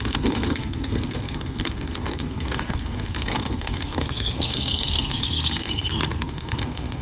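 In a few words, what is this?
fire pit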